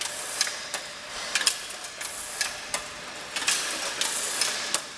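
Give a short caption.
Crimped wire screen-mesh weaving machine running: a steady clattering rhythm of sharp regular knocks as the loom beats in the weft wire, with a faint steady whine underneath.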